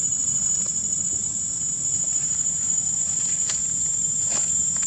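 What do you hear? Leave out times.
A steady, high-pitched chorus of insects trilling without a break.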